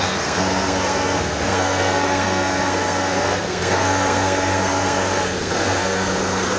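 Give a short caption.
Onboard sound of a kid kart's small two-stroke engine running on the move, its pitch rising and falling as the throttle is opened and eased, with a few brief lifts.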